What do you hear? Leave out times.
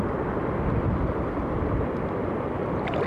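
Wind buffeting the microphone over shallow sea water washing across a reef flat.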